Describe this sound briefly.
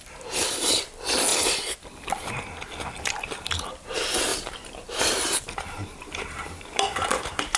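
Wooden spoon scraping a ceramic plate as the last of a jjajang noodle dish is scooped straight into the mouth, with eating sounds, in a run of short bursts.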